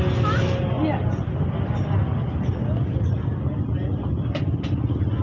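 Street market ambience: people talking, over a steady low rumble of motorbike traffic, with two sharp knocks about four and a half seconds in.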